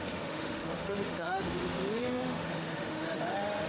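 Steady road and engine noise heard inside a moving car's cabin, with a few faint, indistinct snatches of voices.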